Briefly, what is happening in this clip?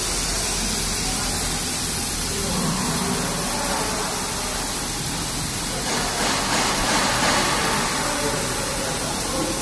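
A 260 W CO2 laser cutting machine running while it cuts 20 mm MDF: a steady, unbroken hiss of air at the cutting head.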